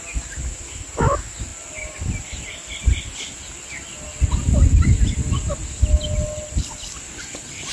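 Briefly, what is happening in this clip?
Grey francolins give soft, short clucking notes here and there.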